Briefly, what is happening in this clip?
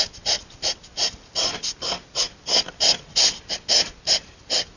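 Hedgehog huffing: a quick run of short, rasping breaths close to the microphone.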